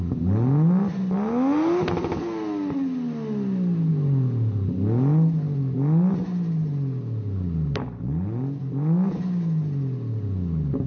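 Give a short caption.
Exhaust of a Toyota Chaser JZX100's 1JZ-GTE turbocharged straight-six on its stock CT15B turbo, free-revved while parked.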